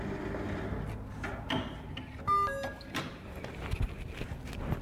Santocka, Szczecin, Poland
ATM + Street Noise.